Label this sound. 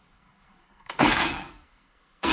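blender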